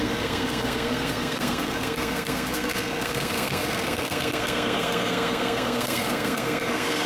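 Black and silver metal fidget spinner spinning on a wooden tabletop: a faint steady whir with scattered light ticks.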